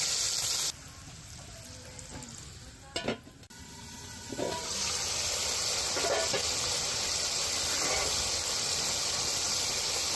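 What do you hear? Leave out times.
Food sizzling in hot oil in a pan while being stirred, with a steady hiss and frequent sharp clicks and scrapes of the spatula against the pan.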